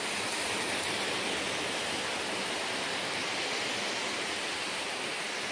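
Gentle surf washing onto a sandy beach, heard as a steady, even hiss of waves.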